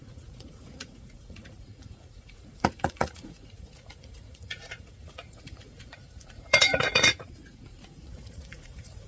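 Kitchenware clinking and knocking: three quick knocks about three seconds in, then a louder, ringing clatter of dishes or utensils lasting about half a second, three quarters of the way through.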